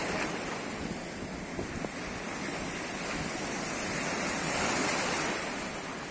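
Ocean surf washing and breaking in the shallows, swelling louder as a wave breaks about halfway through, then easing.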